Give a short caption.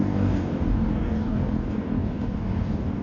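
A motor vehicle's engine running close by in outdoor street noise.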